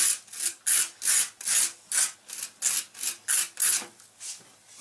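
A table knife scraping butter across dry toast in quick back-and-forth strokes, about three a second, stopping about four seconds in.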